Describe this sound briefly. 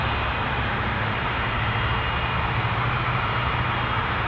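Jet engines of a Boeing 757-200 taxiing at low power: a steady rushing noise with a faint high whine over it.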